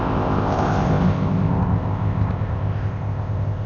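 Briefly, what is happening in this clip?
Pickup truck driving past on an asphalt road.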